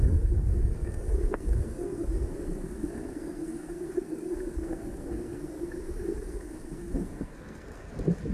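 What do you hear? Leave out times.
Muffled underwater sound through a camera's waterproof housing: water rumbling and sloshing in low surges with a steady low hum beneath, and scattered faint clicks.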